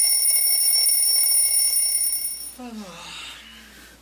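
Wake-up alarm ringing with steady high-pitched tones. It starts suddenly and cuts off after about two and a half seconds, followed by a man's sleepy groan that falls in pitch.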